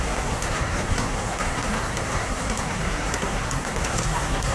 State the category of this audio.
Sound effects > Other